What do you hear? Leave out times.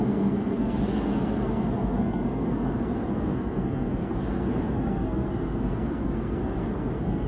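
Steady low rumble of subway trains echoing in an underground station, even throughout with no single event standing out.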